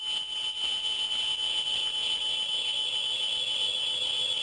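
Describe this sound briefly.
Audio feedback on a conference-call line: a high-pitched tone that pulses.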